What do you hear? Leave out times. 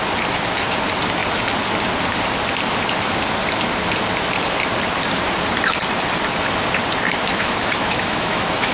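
Ragdoll cat eating crushed dry food softened with hot water from a stainless steel bowl.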